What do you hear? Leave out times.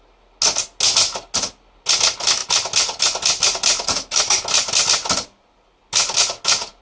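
Olympia Traveller De Luxe manual portable typewriter being typed on: quick runs of sharp keystroke clacks broken by short pauses.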